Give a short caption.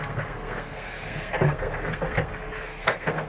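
JCB 3CX backhoe loader's diesel engine running steadily while the backhoe arm works, with repeated sharp knocks and clanks from the bucket and arm against stones and soil.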